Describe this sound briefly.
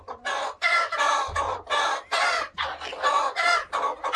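Roosting chickens squawking and clucking loudly, call after call with barely a break, as a hand reaches in among them.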